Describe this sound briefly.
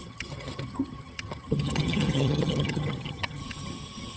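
Scuba diver breathing through a regulator underwater.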